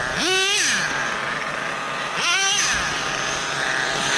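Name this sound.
RC nitro engine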